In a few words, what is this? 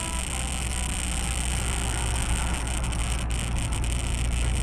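car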